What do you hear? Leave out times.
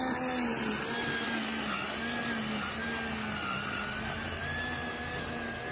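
Motor whine of a home-built remote-control weed trimmer driving through grass with its cutting disc spinning, the pitch dipping and rising again and again as it works.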